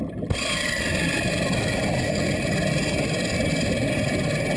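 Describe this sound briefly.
Air-powered drill running underwater, boring into a pool's gunite floor, with its exhaust air bubbling off the tool.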